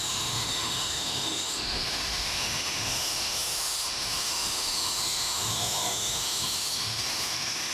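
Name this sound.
power tool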